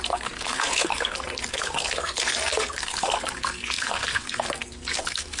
Sound of water moving in a bucket